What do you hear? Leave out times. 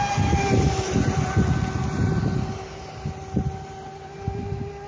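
Traxxas Spartan RC speedboat's brushless motor on 6S running at speed: a steady high whine that steps down and swoops back up as the throttle changes.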